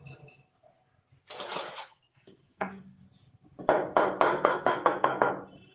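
Hammer tapping a chisel against the wall plaster in quick runs of sharp strikes, about five a second, chipping out the wall along the edge of a stone counter. A brief scrape and a single knock come before the first run, and a second run starts near the end.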